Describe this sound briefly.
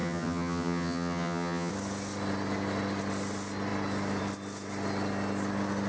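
Lawn mower engine running at a steady, constant speed, with scattered knocks from handling nearby.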